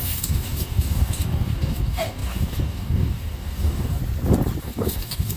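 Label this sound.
dog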